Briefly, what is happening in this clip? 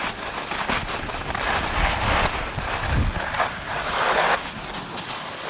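Skis hissing and scraping over packed snow on a downhill run, with wind rushing over the microphone.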